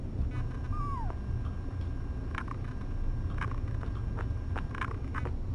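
A young kitten gives one short mew that falls in pitch, about a second in, followed by a few short faint clicks.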